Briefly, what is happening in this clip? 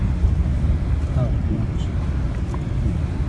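Low, steady rumble of a vehicle driving over a rough road, heard from inside the vehicle.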